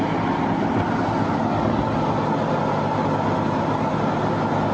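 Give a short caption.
Wheat thresher running at full speed, driven by an Al-Ghazi (Fiat 480) diesel tractor through its PTO shaft while bundles of wheat are fed in.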